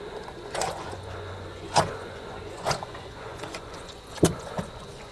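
A long knife working along a gar's backbone past the ribs: quiet scraping broken by a handful of sharp clicks.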